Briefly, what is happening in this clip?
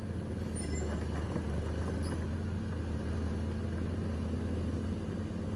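Caterpillar 320C excavator's six-cylinder diesel engine running steadily under load as the machine moves on its tracks, with a deep, even hum.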